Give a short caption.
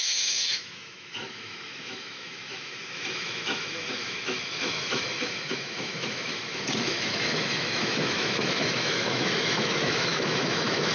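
Narrow-gauge steam locomotives in steam, hissing.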